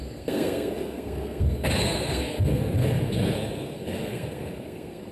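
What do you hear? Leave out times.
Squash rally.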